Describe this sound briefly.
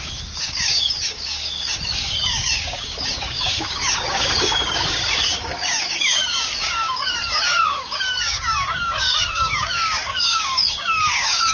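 Several birds calling and chirping at once.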